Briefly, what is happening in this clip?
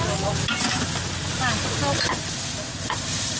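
Street-food stall ambience: a steady low hum under an even hiss.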